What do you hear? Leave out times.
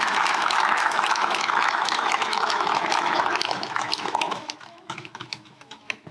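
Audience applauding.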